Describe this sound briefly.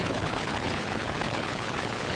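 Loud wind rushing over a microphone held out the window of a Peterbilt truck moving at road speed.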